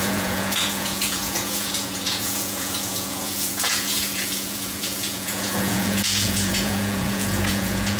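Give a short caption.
Samsung front-loading washing machine running with a load of laundry: a steady motor hum that grows louder.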